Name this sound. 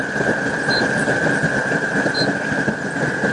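factory machinery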